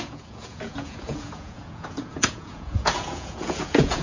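Scattered clicks, knocks and soft thumps of someone coming in at the front door and moving about the entryway, with one sharp click about two and a half seconds in.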